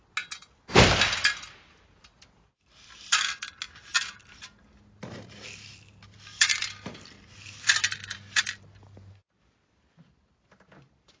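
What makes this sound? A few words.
brass casings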